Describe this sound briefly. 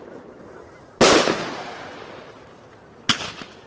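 Heron Roman candle firing.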